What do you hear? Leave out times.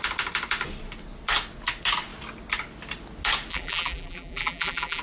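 Computer keyboard typing: keys tapped irregularly in short runs with pauses between them, a few keystrokes louder than the rest.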